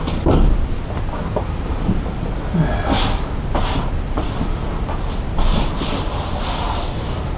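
A single thump about half a second in, then hands sweeping and smoothing a large vinyl upholstery sheet over a padded board, a run of short swishes.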